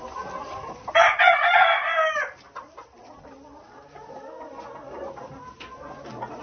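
A rooster crows once about a second in. The crow is loud, lasts about a second and a half, and drops in pitch at the end. Around it a flock of hens clucks softly.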